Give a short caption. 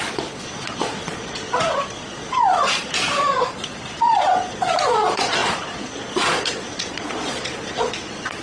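Small dog whining and whimpering in short, falling cries with an occasional yip, begging for treats in a stocking hung out of reach. Scattered sharp clicks and taps come between the cries.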